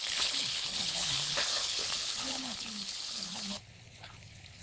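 Potato wedges frying in hot oil in a karai (wok), a steady sizzle. It cuts off abruptly about four seconds in, leaving only a quiet low hum.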